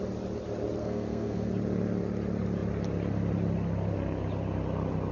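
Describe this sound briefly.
Wind buffeting the camera's microphone.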